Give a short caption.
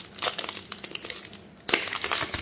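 Plastic wrappers of trading card packs crinkling as they are handled and crumpled, in several bursts with short pauses between.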